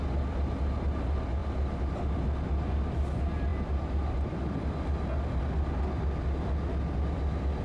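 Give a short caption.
Heavy diesel engine of a rail boom crane running steadily with a deep, even throb.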